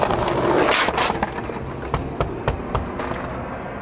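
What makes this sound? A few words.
skateboard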